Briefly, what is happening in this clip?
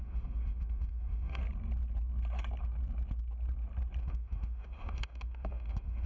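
Wind rumbling on a handlebar-mounted GoPro's microphone as a mountain bike rolls down a dirt singletrack, with the bike's clicks and rattles over bumps in the trail.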